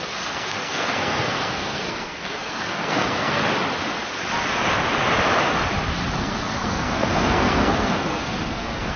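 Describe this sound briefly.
Small waves breaking and washing up a sand beach.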